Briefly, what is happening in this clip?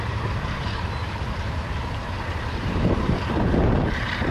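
ALCo RSD16 diesel-electric locomotive's engine running under load as it pulls a freight train away from a station, a steady low hum that grows somewhat louder as the train approaches.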